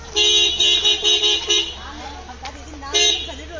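A vehicle horn tooting in a quick run of short honks for over a second, then one more short honk about three seconds in.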